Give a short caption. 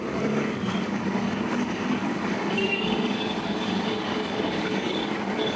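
Auto-rickshaw engine running steadily with road noise, heard from inside the open cab as it drives through traffic.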